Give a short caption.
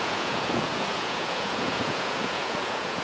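Heavy storm surf breaking and churning in foam against a seawall and steps: a steady, dense rush of wave noise.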